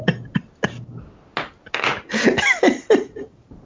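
A man laughing in breathy bursts, with a few short clicks in the first second.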